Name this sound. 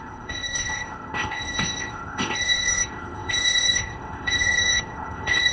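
oven timer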